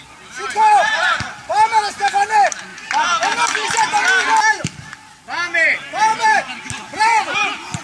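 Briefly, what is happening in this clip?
Voices at a football match shouting and calling out in short, high-pitched cries, one after another.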